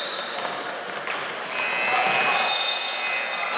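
Basketball bouncing on the court during play, with players' indistinct voices.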